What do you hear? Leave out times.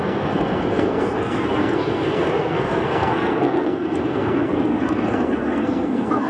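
F-16 Fighting Falcon's afterburning turbofan engine: loud, continuous jet noise from the fighter in flight overhead.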